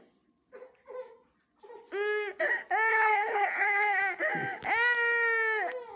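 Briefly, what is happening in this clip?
A toddler whining and crying.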